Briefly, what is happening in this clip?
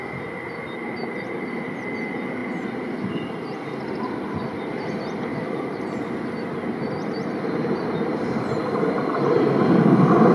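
Birds chirping faintly over low outdoor background noise.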